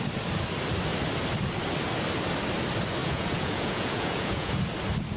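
Steady rush of a waterfall and its river water, with wind buffeting the microphone in an uneven low rumble.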